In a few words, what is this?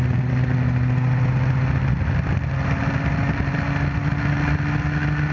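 kart engine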